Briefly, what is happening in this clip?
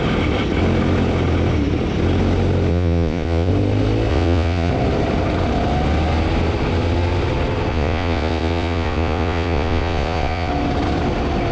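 Racing kart engine running at low revs.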